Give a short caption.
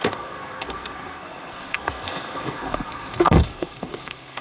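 A car door opened and a person getting into the seat, with a few knocks and rustles.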